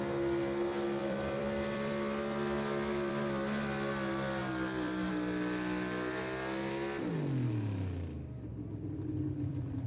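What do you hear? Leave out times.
Pro Stock 4x4 Ford pickup's pulling engine revving up and held at high rpm under full load as it drags the sled.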